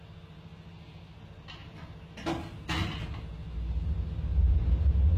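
A few short knocks and clatters from kitchen work at the bench, then a low rumble that grows louder over the last two seconds.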